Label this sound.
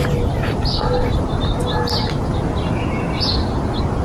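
bird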